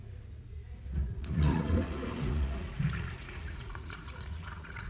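Wall urinal flushing: water rushes into the ceramic bowl starting about one and a half seconds in, loudest at first and then tapering off.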